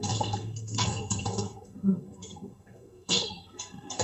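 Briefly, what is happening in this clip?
Popcorn kernels popping in a lidded pan on the stove.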